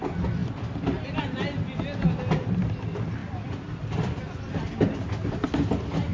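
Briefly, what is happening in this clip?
Wind rumbling on the microphone, with light clicks and scrapes of a knife against a plastic plate as small whole fish are scored. Voices in the background.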